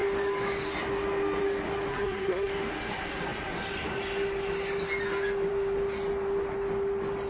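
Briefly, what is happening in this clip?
Electric passenger train passing on the adjacent mainline.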